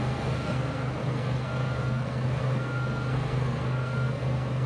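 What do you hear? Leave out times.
New Holland TX65 combine harvester working in wheat.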